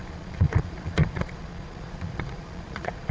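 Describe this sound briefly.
Clicks and typing on a computer keyboard.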